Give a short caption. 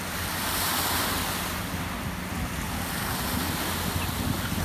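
Wind buffeting the microphone over water washing past a ferry, with the boat's engine droning low and steady underneath.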